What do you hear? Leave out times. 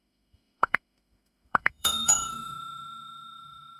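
Two pairs of short rising pops.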